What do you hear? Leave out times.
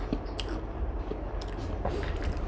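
Close-miked chewing of soft mutton biryani.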